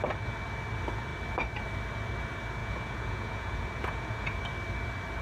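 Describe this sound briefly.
Stove vent fan running steadily with a thin high whine, with a few sharp clinks and knocks of kitchenware at the stove.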